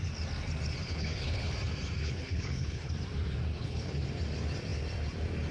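Outdoor ambience: a steady low rumble with small birds chirping over it.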